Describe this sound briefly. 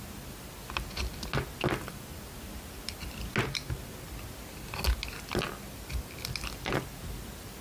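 Snap-off utility knife blade cutting through a hard bar of soap, shaving off its outer layer in about a dozen sharp, crisp crunching cuts at irregular intervals, some in quick pairs, with quiet pauses between.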